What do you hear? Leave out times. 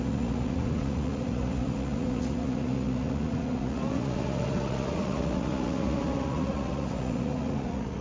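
Volvo B7TL double-decker bus under way, heard from the top deck: the Volvo D7C six-cylinder diesel rumbles under a loud, hoover-like drivetrain whine that rises as it accelerates.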